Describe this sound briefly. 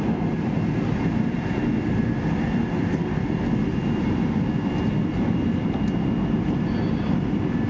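Steady running noise heard inside the cabin of an E2 series Shinkansen at speed: an even low rumble of wheels on track, with a faint high whine.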